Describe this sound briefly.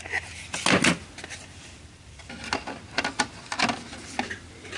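Scissors snipping thin white plastic sheet in a series of small sharp snips and clicks.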